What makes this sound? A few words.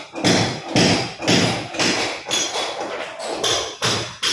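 hammer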